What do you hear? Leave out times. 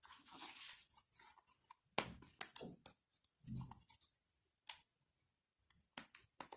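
A power bank's cardboard box and wrapping being opened by hand: scattered clicks and rustles.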